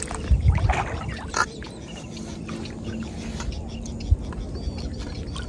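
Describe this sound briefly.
Pond water splashing and trickling as hands dip and work a steel plate at the water's edge, with scattered small clicks.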